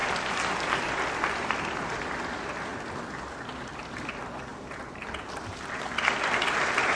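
Audience applauding, the clapping easing off midway and swelling again near the end.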